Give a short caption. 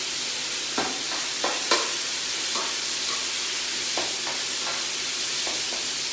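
Lardons, chopped onion and sliced mushrooms sizzling in hot oil in a frying pan, a steady hiss.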